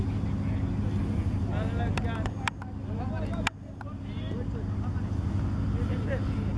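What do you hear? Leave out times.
A steady low machine-like hum runs throughout, with players' voices calling out now and then on the field.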